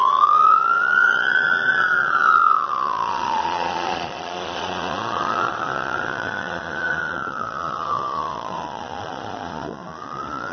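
Emergency vehicle siren in a slow wail, starting suddenly and rising and falling about every five seconds, loudest at first, over the steady hum of passing traffic.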